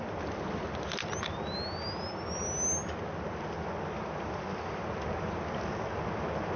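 Compact camera's shutter clicking about a second in, followed by its flash charging: a thin high whine that climbs slowly in pitch for several seconds. Steady wind noise underneath.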